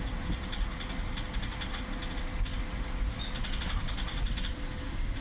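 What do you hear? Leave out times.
Solaris Urbino 12 city bus heard from inside the passenger cabin: a steady engine and drivetrain rumble, with a hum whose pitch shifts now and then and occasional knocks and rattles.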